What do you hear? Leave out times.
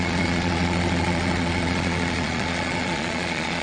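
Cummins B6.7 inline-six turbo diesel running steadily on an engine test stand, with a steady whine over the engine sound.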